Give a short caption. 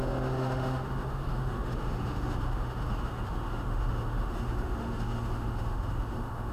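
In-cabin road and engine noise of a 2010 Nissan Versa hatchback driving at highway speed: steady tyre rumble with the engine's drone underneath. Two short knocks cut through it.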